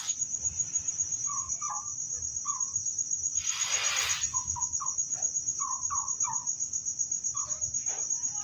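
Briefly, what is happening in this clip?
Chickens clucking softly in short, scattered calls over the steady high trill of crickets, with a few brief rustles.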